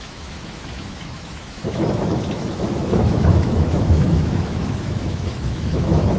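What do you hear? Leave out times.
Steady heavy rain with thunder.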